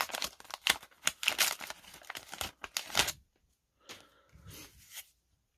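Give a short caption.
Paper wrapper of a repacked baseball-card pack being torn open and crinkled by hand.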